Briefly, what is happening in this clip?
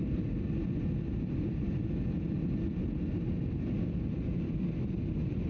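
Steady cabin noise inside an airliner in flight: engine and airflow drone, low and even, with no change in level or pitch.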